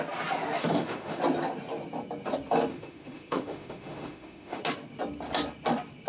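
Plastic light-fixture grid being worked down into a barrel around the pipes: scraping and rubbing at first, then several separate sharp clicks and taps as it is pushed into place, the loudest about four and a half seconds in.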